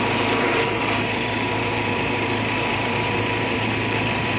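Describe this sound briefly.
Engine of an old John Deere riding lawn tractor running steadily as the tractor is driven.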